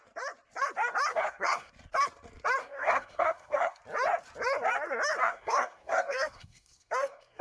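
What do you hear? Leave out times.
Dogs barking in quick, continuous volleys.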